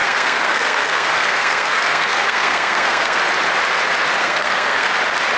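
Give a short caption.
A large audience applauding steadily.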